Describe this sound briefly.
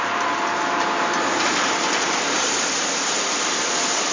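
16-ton hydraulic closed-die forging hammer striking a hot billet.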